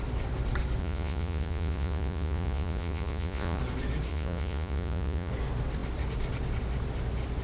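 Felt-tip marker scribbling on paper in rapid back-and-forth strokes, colouring in a small area, with a brief pause a little past halfway before the strokes resume.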